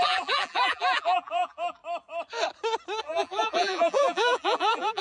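High-pitched, rapid laughter: a long unbroken run of quick 'ha' notes, about six or seven a second.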